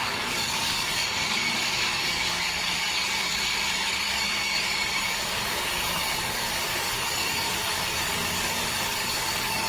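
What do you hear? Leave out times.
Sawmill band saw running steadily and ripping a long meranti timber into boards: a continuous sawing rush with a steady whine over it.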